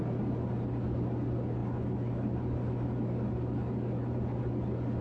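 Steady drone of a Van's RV-10's piston engine and propeller in flight, heard inside the cockpit: a constant low hum with an even rushing noise above it.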